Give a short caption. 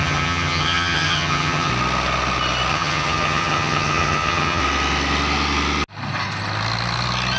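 Fiat 480 tractor's diesel engine running steadily under the load of a heavily loaded sugarcane trolley, its note shifting slightly a few times.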